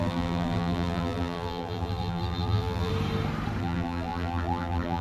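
Motor vehicle engine running steadily. About three and a half seconds in, a fast-repeating rising tone joins it, about five short sweeps a second, like an alarm or siren horn.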